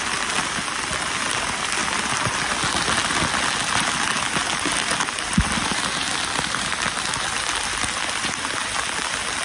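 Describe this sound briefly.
Waterfall water pouring and splashing right over the microphone, a steady dense hiss of falling water.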